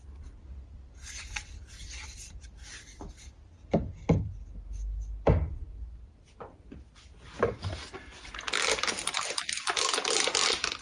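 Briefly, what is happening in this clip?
Knife-sharpening handling sounds.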